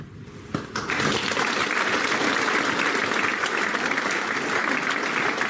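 Theatre audience applauding, the clapping breaking out about a second in and going on steadily.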